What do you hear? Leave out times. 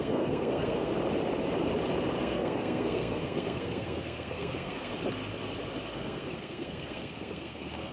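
Small outboard motor on a boat running at low speed alongside a rowing shell, its pitch stepping up and down a few times as the throttle is eased and opened.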